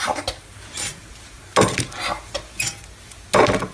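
Toasted Eggo waffles clacking down onto a ceramic plate: two sharp knocks, about two seconds in and again near the end, with fainter clicks of handling between.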